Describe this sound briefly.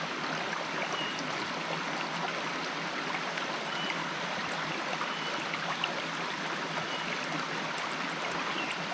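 Creek water running over rocks: a steady, even rush of flowing water.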